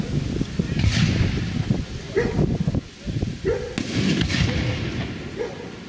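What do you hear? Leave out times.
Aerial fireworks shells bursting overhead.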